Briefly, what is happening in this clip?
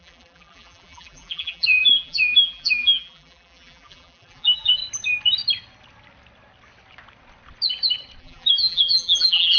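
Birdsong.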